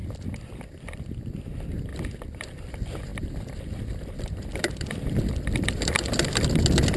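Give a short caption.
Wind buffeting an action camera's microphone as a mountain bike rolls down a dry dirt and stone trail, with the tyres running over the ground and the bike rattling over bumps.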